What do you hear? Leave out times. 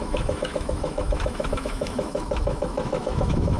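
E-bike riding over rough, rutted sand, its frame rattling, with two stretches of rapid, even clicking.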